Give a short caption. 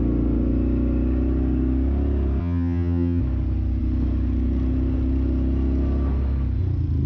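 A vehicle engine running, its pitch rising and falling as the throttle opens and closes.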